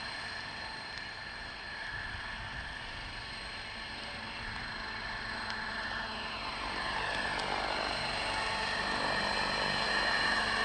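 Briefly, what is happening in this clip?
Electric 600-size RC helicopter (T-Rex 600E in a scale MD500E body) spooling up its rotor.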